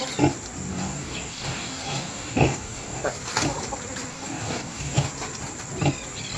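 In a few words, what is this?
pig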